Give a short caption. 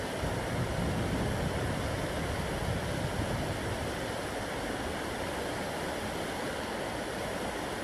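Shallow river running fast over a riffle, a steady rushing of water.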